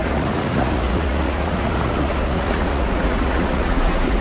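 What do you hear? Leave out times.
Steady rushing of a mountain stream's water, a continuous even noise.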